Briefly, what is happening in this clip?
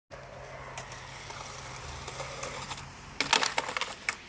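Skateboard on a concrete skate park: a steady rolling noise.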